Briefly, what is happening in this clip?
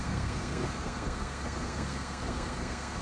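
Taxi boat under way: its engine runs steadily with the rush of water and wind, a loud, unchanging low rumble.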